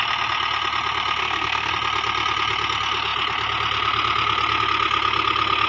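Diesel tractor engine running steadily as the tractor drives through deep wet mud on iron cage wheels, with a steady high whine over the engine's rapid even beat.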